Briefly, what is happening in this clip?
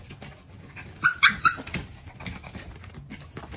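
Shih Tzu–poodle mix puppy begging for food: high-pitched yips and whines in three short bursts, some of the notes falling in pitch.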